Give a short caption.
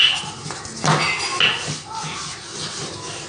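Wooden rolling pin rolling out a disc of puri dough on a floured board: a soft rubbing.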